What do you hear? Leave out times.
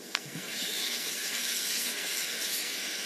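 A couple of small clicks.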